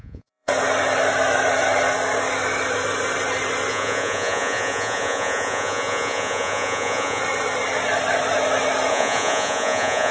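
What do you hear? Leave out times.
A few sharp barks from small Pomeranian dogs.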